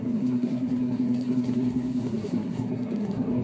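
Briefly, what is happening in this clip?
Diesel passenger railcar running steadily at speed, a constant droning engine tone heard from inside the cabin.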